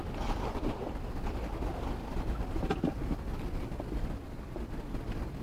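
Wind buffeting the camera's microphone: a steady low rumble, with a light tap about two and a half seconds in.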